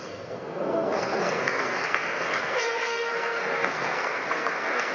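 Audience applauding in a large hall, the clapping swelling about a second in and holding steady, with one short held toot near the middle.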